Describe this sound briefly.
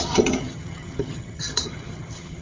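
A cooking utensil knocking and clinking against the pot while ginger-garlic paste fries: about half a dozen short, scattered taps.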